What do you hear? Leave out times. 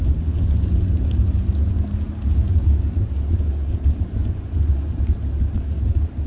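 Wind buffeting an action camera's microphone while cycling, a loud, uneven low rumble.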